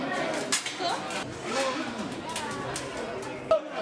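Voices talking in a room, with several sharp clicks and knocks and a louder knock near the end.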